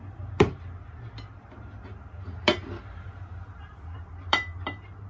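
Glass bowl and plates knocking down on a tabletop: four short clinks, the third ringing briefly.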